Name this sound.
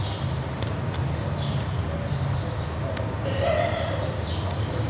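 chirping animal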